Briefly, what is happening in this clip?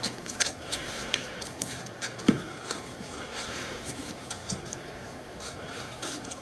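A plastic honey bottle being handled and its plastic screw cap twisted off: scattered small clicks and scrapes.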